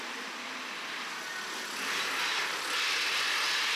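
Road vehicle passing on the street: a steady hiss of tyre and traffic noise that swells about three seconds in as it comes closest.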